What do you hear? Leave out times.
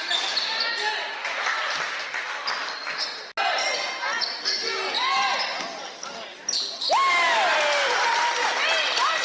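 Basketball game in a gymnasium: the ball bouncing on the hardwood court among shouting players and spectators' voices, all echoing in the large hall.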